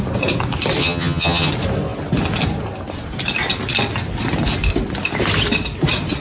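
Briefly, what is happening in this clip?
Footsteps on steel floor grating and metal stairs, with scattered light metallic clinks and knocks.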